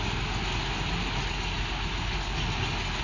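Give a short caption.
Crawler crane's engine running steadily at low revs while its hoist holds a long steel section in the air.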